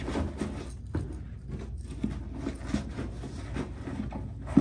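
Fabric rustling and light, irregular knocks as a sneaker is pushed into a padded nylon compartment of a shoe backpack, with one sharper knock near the end.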